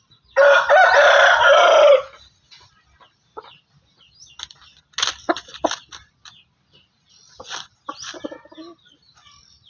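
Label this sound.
rooster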